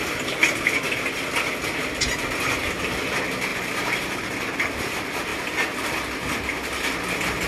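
Steady rain: an even hiss with many light ticks of drops scattered through it.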